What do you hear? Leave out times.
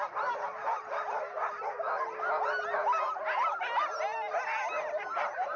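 Many sled dogs barking and yelping at once in a loud, unbroken chorus, with a few longer drawn-out calls among the barks. This is the excited clamour of a team being harnessed and hooked to the gangline, eager to run.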